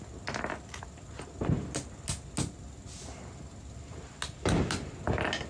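Irregular sharp knocks and taps, about ten in all, coming in two clusters with a pause in the middle, from work on a sterndrive drive shaft's U-joints.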